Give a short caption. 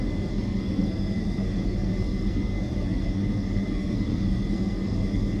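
Boeing 757-200's Rolls-Royce RB211 jet engines idling, heard from inside the passenger cabin: a steady low rumble with a thin, even whine over it, while the aircraft sits still waiting to take off.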